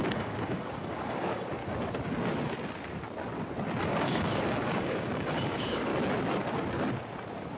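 Wind buffeting the microphone of a moving motorcycle, a loud, rough rumble with the bike's road and engine noise underneath; it eases briefly near the end.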